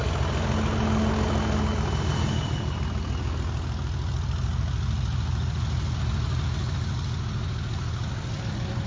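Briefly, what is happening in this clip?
Diesel locomotive's engine running under power as it approaches, growing steadily louder.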